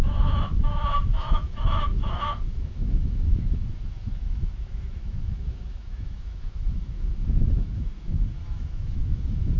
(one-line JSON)
{"title": "Corniglia, outskirts - waiting to go outside", "date": "2014-09-06 07:36:00", "description": "early, sunny, windy morning in the outskirts of Corniglia. not to much energy is being applied at this time of a weekday. a flock of hens waiting to be released from a shed.", "latitude": "44.12", "longitude": "9.71", "altitude": "84", "timezone": "Europe/Rome"}